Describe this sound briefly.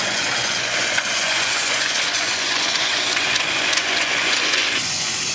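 Battery-powered Thomas TrackMaster Classic toy trains running on plastic track: a steady whirring, rattling gear-motor sound from the engines' motors and gearboxes.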